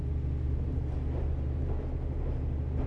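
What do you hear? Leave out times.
KiHa 47 diesel railcar running along the line: a steady diesel engine drone under the wheel and rail rumble.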